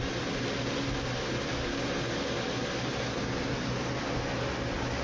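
Steady hum and hiss of a running fan, even throughout, with no distinct handling sounds.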